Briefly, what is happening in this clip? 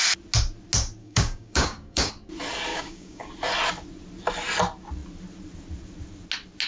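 Hand tools working a block of wood.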